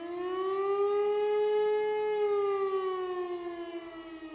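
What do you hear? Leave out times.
E57 electric motor siren (9-port rotor, about 420 Hz) sounding the German 'warning of the population' signal.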